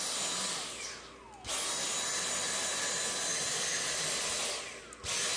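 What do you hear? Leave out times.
Dyson cordless handheld vacuum running with a steady high whine, its nozzle drawing on a cat's fur.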